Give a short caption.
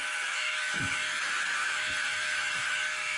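Electric hair trimmer buzzing steadily as it cuts facial stubble, trimming overgrown beard growth down before a razor shave.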